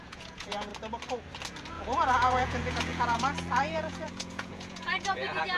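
Voices talking and calling out around a market stall. A low, steady engine rumble comes in about one and a half seconds in and fades near the end.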